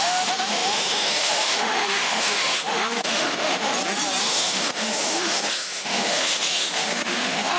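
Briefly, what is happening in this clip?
Several 85 cc two-stroke motocross bikes revving hard together, their high engine notes rising and falling and overlapping without a break.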